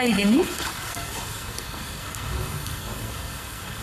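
Hot oil sizzling steadily and low around cabbage Manchurian balls deep-frying in a kadai, with a light click about a second in.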